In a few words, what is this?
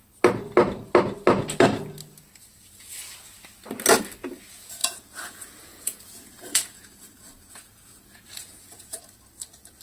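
hammer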